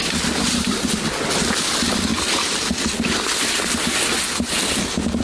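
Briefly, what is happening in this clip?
Walking through deep untrodden snow and tall dry weeds: dead stems and leaves crackling and brushing against clothing and the camera, with irregular crunching footsteps in the snow.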